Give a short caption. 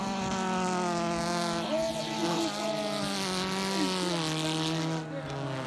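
Stock car engines running hard as cars pass through a turn on a dirt track.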